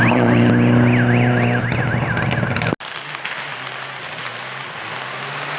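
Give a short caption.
Rally car engines at full throttle on a gravel stage, revving and shifting gear as they approach.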